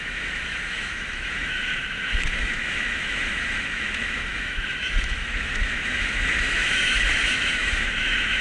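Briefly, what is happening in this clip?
Skis scraping and hissing over packed, groomed snow during a downhill run, swelling and fading several times through the turns, over low wind buffeting the action camera's microphone.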